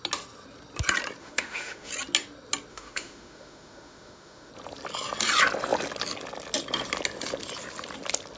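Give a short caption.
A metal spoon stirring mutton korma in a metal pot.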